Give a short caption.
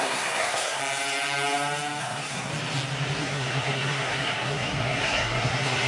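Several vintage twin-engine racing karts running at high revs, their two-stroke engines making several overlapping notes that slide up and down in pitch as they pass.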